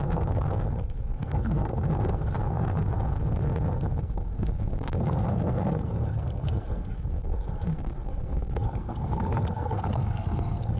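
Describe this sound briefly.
Underwater sound picked up by a camera in its waterproof housing: a loud, muffled rumbling of water moving around the camera, with scattered clicks and gurgles.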